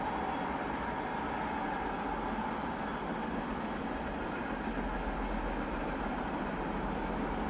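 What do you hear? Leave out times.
Freight train rolling past, a steady, continuous rumble and rush of wheels on rail.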